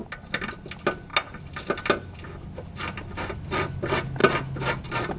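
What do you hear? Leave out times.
Steel tie-down bracket and its bolt scraping and clicking against the car's underbody as the bracket is held in place and the bolt is threaded in by hand.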